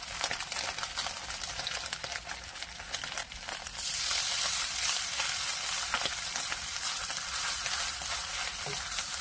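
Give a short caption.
Eggplant and ground pork patties sizzling in hot oil in a nonstick frying pan, a steady hiss scattered with light clicks and scrapes of the spatula and spoon against the pan.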